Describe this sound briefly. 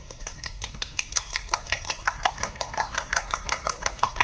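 Metal spoon beating raw eggs in a ceramic bowl, clinking against the bowl in rapid, even strokes.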